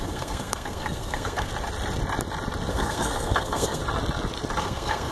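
Steady low rumble of wind and movement on a handheld phone's microphone while riding a bicycle, with scattered small clicks and rattles.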